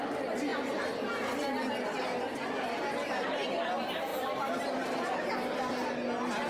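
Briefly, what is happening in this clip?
A crowd of party guests talking at once: a steady din of overlapping conversation with no single voice clear, a few voices rising above it now and then.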